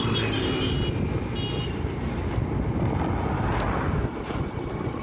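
Wind buffeting the microphone over the steady low rumble of a vehicle travelling along a road.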